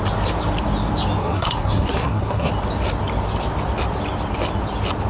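Close-up chewing and crunching of a mouthful of food, with many short, crisp clicks scattered throughout, over a low steady hum.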